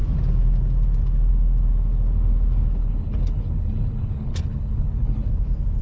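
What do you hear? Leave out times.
Mercedes-Benz truck's diesel engine running in the cab, a steady low drone while driving slowly.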